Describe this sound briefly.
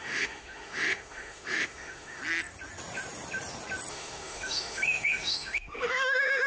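A run of separate animal calls.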